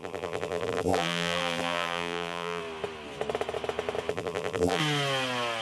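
Motorcycle engine revved twice: each time the firing quickens, the pitch climbs sharply, once about a second in and again near five seconds, then winds slowly back down.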